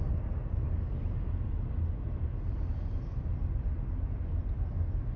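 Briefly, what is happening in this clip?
Steady low outdoor rumble.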